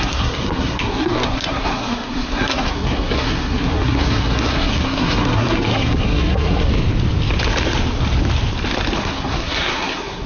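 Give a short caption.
Santa Cruz mountain bike descending a dirt singletrack.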